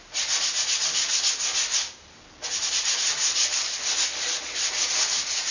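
Paintbrush scrubbed rapidly back and forth over a stretched canvas, about five strokes a second, in two long runs with a short pause between them.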